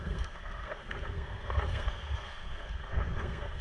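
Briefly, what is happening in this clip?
Water splashing and lapping as a Prijon Seayak 500 LV sea kayak is paddled, the paddle blades dipping into the water in uneven strokes, with a fluctuating low wind rumble on the microphone.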